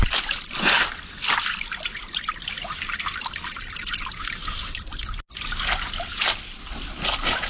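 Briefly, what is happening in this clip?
Water trickling and splashing, with many small quick drips and clicks.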